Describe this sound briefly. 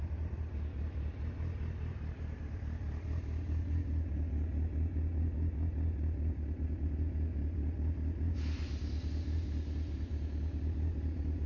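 Honda CBF600N's inline-four engine idling steadily.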